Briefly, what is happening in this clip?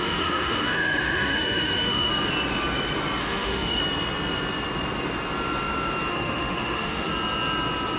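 Boeing 747-400F's Pratt & Whitney PW4000 turbofans whining over a low rumble, the whine slowly falling in pitch and the sound fading as the engines wind down at the stand.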